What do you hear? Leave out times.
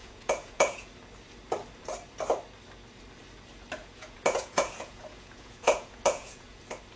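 Stainless steel mixing bowl clinking and ringing as seasoned spinach is tossed and mixed in it.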